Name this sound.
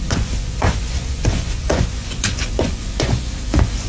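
taps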